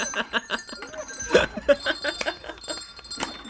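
Coloured handbells rung in quick turns, picking out a simple tune note by note, with laughter over it.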